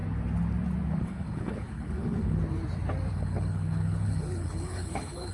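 City street traffic with a loud, low mechanical drone, a steady hum that eases off after about four and a half seconds.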